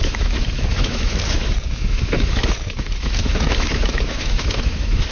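Mountain bike clattering down a rough, rocky trail under wet leaves: a rapid, irregular stream of knocks and rattles as the wheels hit rocks and roots, over a steady low rumble.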